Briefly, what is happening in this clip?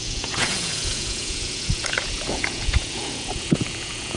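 Scattered small clicks and knocks from a spinning rod and reel being handled in a kayak.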